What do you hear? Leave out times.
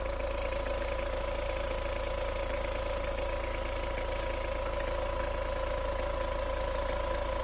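Steady machine or electrical hum: a low drone with a constant mid-pitched tone over it, unchanging throughout.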